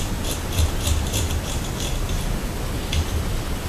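Small crosshead screwdriver turning the little screws out of the end cap of a DRO glass linear scale: a run of faint, quick clicks, several a second, thinning out midway and picking up again near the end.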